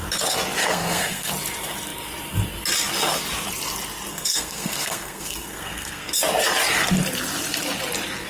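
A metal spatula scrapes and stirs chicken pieces and spice masala around a metal pot as they are fried dry (bhuna), with scattered scrapes and knocks against the pot over a soft steady sizzle.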